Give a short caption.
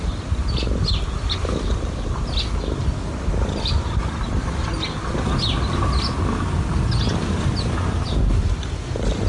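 Ginger cat purring steadily close to the microphone.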